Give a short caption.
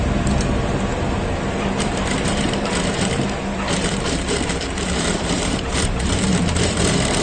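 Sewing machine running steadily, stitching a long gathering stitch through a fabric frill strip.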